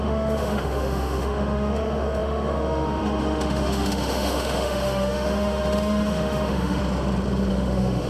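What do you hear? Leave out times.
Terex PT-75 compact track loader's diesel engine running steadily as the machine drives and turns, its pitch shifting a little with throttle.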